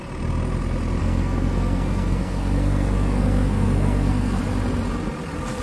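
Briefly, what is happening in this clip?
JCB backhoe loader's diesel engine running.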